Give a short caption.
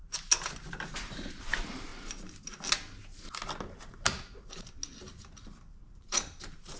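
Irregular metallic clinks, knocks and scraping of a power steering pump and hand tools being worked into place by hand in a car's engine bay, with rustling in between.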